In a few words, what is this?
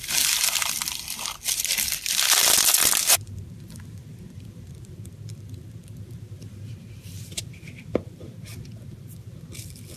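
slime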